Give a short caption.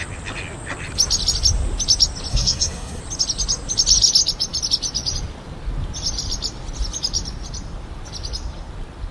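Outdoor nature recording.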